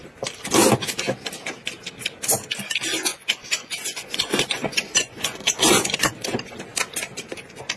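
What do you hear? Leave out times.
Close-miked eating sounds of people at a meal: dense small clicks of chewing and mouth noise, with a handful of louder clicks and taps spread through.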